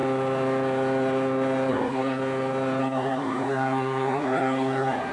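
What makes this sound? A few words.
ship horn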